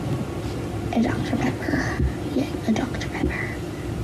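A girl's quiet whispered speech, a few short faint phrases too soft to make out.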